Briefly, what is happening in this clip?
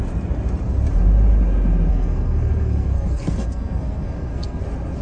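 Car driving.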